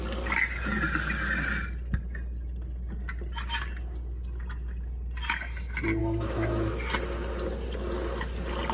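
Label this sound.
faucet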